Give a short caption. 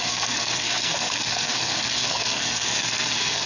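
Running water trickling steadily, with a faint steady low hum underneath.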